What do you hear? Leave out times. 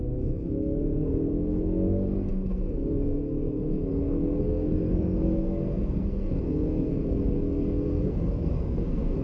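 Ford Focus RS (mk3) 2.3-litre turbocharged four-cylinder heard from inside the cabin at track speed, with loud engine, tyre and wind noise.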